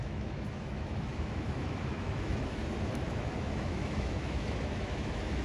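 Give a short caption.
A heavy municipal salt-spreader and plow truck running along a slushy street: a steady rushing of engine and tyres on wet slush.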